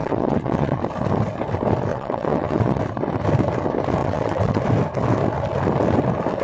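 Wind buffeting the microphone over road noise from a vehicle driving along a highway: an uneven, low rushing rumble with no distinct tones.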